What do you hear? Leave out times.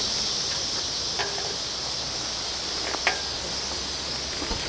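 Steady high chirring of summer insects.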